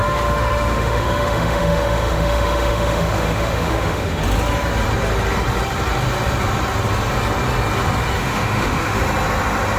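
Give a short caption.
Caterpillar IT28B wheel loader's Cat 3204 four-cylinder diesel running steadily with a low, even rumble.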